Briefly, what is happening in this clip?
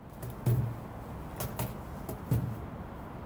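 Drum kit played sparsely in free time: irregular, separate strikes, each a low drum thud with a sharp stick or cymbal attack, over a steady hiss.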